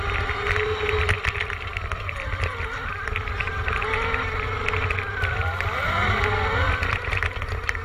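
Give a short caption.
Electric dirt bike motor whining, its pitch rising and falling with speed, over heavy wind rumble on the microphone, with frequent small knocks as the bike rides over the rough dirt track.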